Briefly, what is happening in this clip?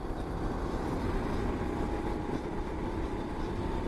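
Racing go-kart engine running hard under the driver.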